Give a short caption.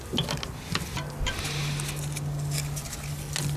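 Small metallic clicks and clinks of a Delphi diesel injector being handled and set into its well in the cylinder head, at irregular moments, with a faint low hum underneath.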